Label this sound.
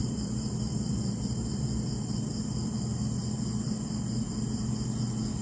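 appliance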